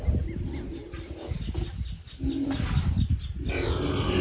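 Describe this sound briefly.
Pigs grunting, several rough calls in a row with short breaks between them.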